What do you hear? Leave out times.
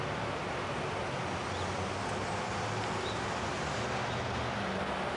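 Road traffic at a signalled intersection: cars and pickup trucks driving by with a steady rumble of engines and tyres.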